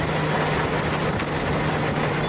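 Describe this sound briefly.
Caterpillar D10R crawler dozer's V12 diesel engine running steadily under load as it drags its rear ripper shanks through the soil, with the rattle of its steel tracks.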